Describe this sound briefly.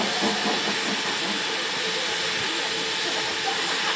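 LMS Jubilee class 4-6-0 steam locomotive 45596 moving off slowly with its train, steam hissing loudly and steadily.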